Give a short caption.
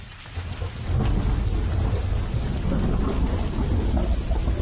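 Heavy rain falling steadily with thunder from a severe lightning storm.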